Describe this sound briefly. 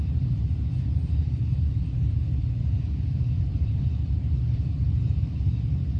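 Steady low machine rumble.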